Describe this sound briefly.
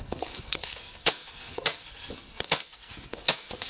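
An AR-15-style rifle fired rapidly in quick strings of shots.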